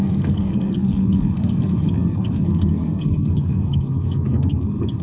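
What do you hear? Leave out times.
Car engine and tyre noise on a wet road, heard from inside the cabin.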